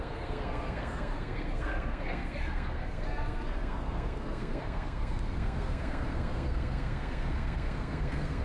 北投區大同里, Taipei City - MRT train sounds
under the track, MRT train sounds
Please turn up the volume a little. Binaural recordings, Sony PCM D100+ Soundman OKM II
Beitou District, Taipei City, Taiwan, 17 April, 21:06